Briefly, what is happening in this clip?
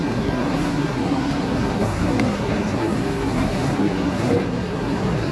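JCB 4CX backhoe loader's diesel engine running as the machine manoeuvres on a dirt road.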